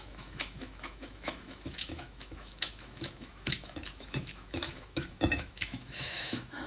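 Fingers picking and mixing food on a plate while eating by hand, giving scattered small clicks and taps against the plate. A short hiss comes about six seconds in.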